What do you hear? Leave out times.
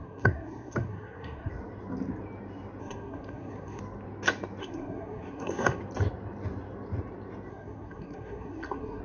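Someone eating instant noodles: a metal fork clicks and scrapes against a ceramic bowl, with scattered sharp clinks.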